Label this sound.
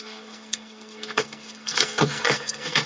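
handling noise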